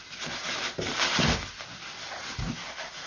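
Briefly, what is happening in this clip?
Rustling and handling of a child's padded jacket as it is rolled up and tucked into its hood on a wooden table.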